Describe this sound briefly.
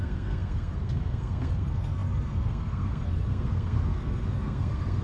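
Busy street ambience: a steady low rumble of road traffic, with faint voices in the background.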